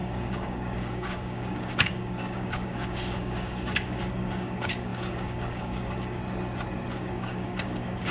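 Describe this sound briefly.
Hands breading mozzarella sticks in bowls of egg and flour.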